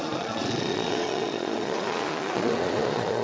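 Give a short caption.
Small pit bike engine revving as it is ridden, its pitch climbing and falling several times.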